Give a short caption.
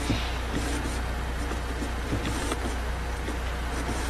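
Steady low electrical hum of a home camcorder recording, with faint scratchy handling noise and a few soft knocks as the camera is held and zoomed.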